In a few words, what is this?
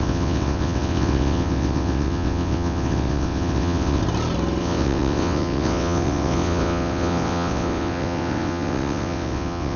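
mower engine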